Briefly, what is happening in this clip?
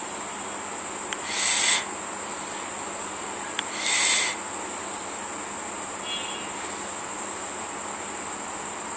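Crickets trilling steadily at a high pitch.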